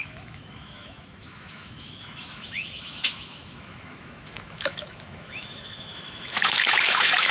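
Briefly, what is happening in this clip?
Australian magpie bathing in a bird bath.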